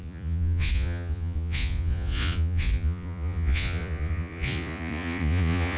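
Steel hair-cutting scissors snipping hair, five crisp snips about a second apart, over a low background hum.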